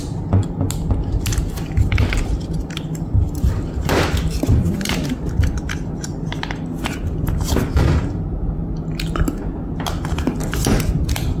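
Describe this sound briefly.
Irregular small clicks, scrapes and rubbing of a Spec vaporizer's plastic body and cap being handled while its removable cylindrical battery is pulled out and slid back in, with a few sharper clicks standing out.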